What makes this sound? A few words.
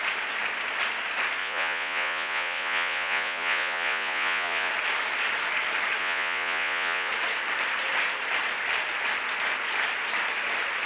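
applause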